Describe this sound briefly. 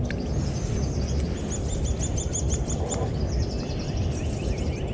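Wild birds singing in fast series of high chirping trills over a steady low background rumble.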